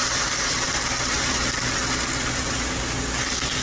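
Hot water sizzling and bubbling in a sauté pan of cooked-down peppers and vegetables as it deglazes the pan, the sizzle slowly easing off. A few light scrapes of a silicone spatula near the end.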